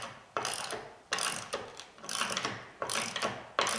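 Hand socket ratchet tightening a bolt on the base plate of a steel I-beam railing post, in repeated strokes with a burst of pawl clicks on each, about one every three-quarters of a second.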